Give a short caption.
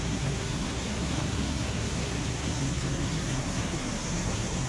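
Shallow boulder-strewn river flowing over rocks, a soft even rush.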